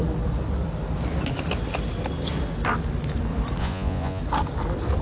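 Hand mixing oil into dry flour in a stainless steel bowl: irregular light clicks and ticks against the steel, starting about a second in.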